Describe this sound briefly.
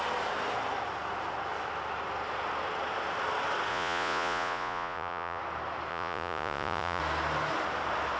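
Heavy traffic on a multi-lane urban road: a steady rush of tyres and engines that swells and eases as vehicles pass.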